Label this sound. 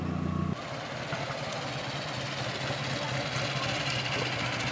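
motorcycle engine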